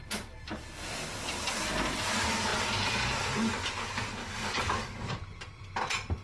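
Wooden loft ladder being drawn down from an attic hatch with a hooked pole. A sharp click comes just under half a second in, then a long sliding scrape for a few seconds. About four and a half seconds in come four sharp knocks and clunks as the ladder sections come down.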